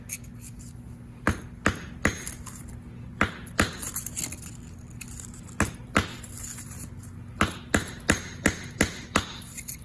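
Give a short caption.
Hammer striking the handle of a screwdriver set as a chisel in a geode's crevice, trying to split the stone. Sharp knocks come in quick runs of three to six.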